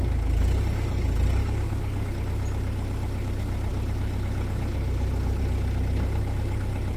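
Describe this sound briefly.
Kubota L48 backhoe's four-cylinder diesel engine running at idle.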